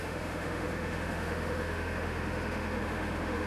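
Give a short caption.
Narrowboat's diesel engine running steadily at low revs while cruising, a constant low drone.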